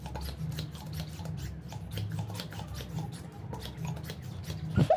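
Small rubbery squeaks and clicks from a long latex modelling balloon being gripped and waved, with a loud squeak rising in pitch about five seconds in.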